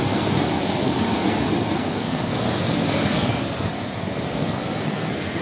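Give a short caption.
Steady rush of floodwater pouring over a stepped dam spillway and weir, its surplus gates open.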